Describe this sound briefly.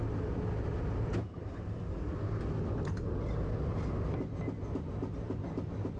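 Steady drone of the AC-130J's turboprop engines heard inside the aircraft's cabin.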